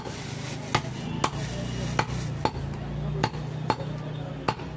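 Heavy butcher's cleaver chopping mutton shoulder on a wooden log chopping block: sharp chops about twice a second, nine in all, somewhat unevenly spaced.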